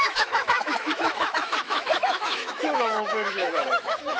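People laughing hard, several voices overlapping in quick repeated bursts, with a falling run of laughs about three seconds in.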